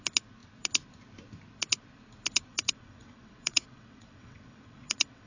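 Computer mouse button clicked about seven times at irregular intervals, each click a quick press-and-release pair, as faces are picked one by one in a 3D modelling program.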